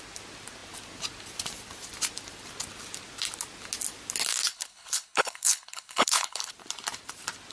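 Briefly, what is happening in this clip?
Clear plastic wrapping on a postcard pack rustling and crinkling as it is handled and opened, with short swishes of card against card.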